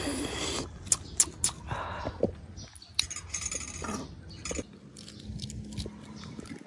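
A loud slurp as broth is sucked from a boiled fertilized duck egg, then chewing, with many small clicks and taps of eggshell and a metal spoon.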